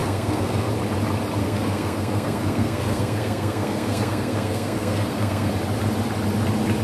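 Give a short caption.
Homemade potato fries deep-frying in hot oil: a steady bubbling sizzle, with a steady low hum underneath.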